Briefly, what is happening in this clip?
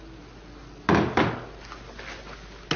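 Electric stand mixer beating cake batter at medium speed. The motor whine rises in pitch as it spins up, holds steady.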